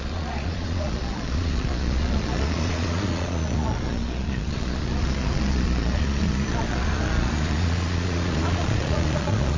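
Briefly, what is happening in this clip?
Bus engine running with road and rattle noise, heard from inside the passenger cabin.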